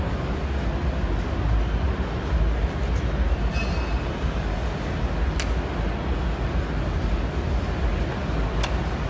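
Steady low rumble and hiss of a large exhibition hall's background noise, with one sharp click about five and a half seconds in.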